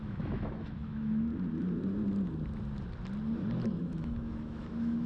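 Sea-Doo GTI 155's Rotax three-cylinder four-stroke engine running under way, its note dipping and climbing back twice as the throttle is eased and reopened. Water spray and wind rush over the camera microphone.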